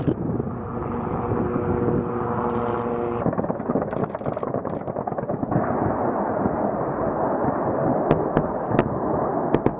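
Bell AH-1Z Viper attack helicopter running and firing on ground targets: a dense run of weapons fire and impacts over the helicopter's engine noise, with several sharp cracks near the end.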